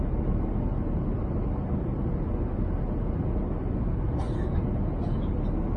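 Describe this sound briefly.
Steady cabin noise of a Boeing 787-8 Dreamliner in flight.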